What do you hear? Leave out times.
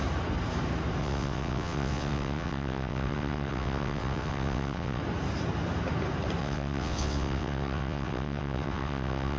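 Steady low background noise with a few faint, brief taps scattered through it.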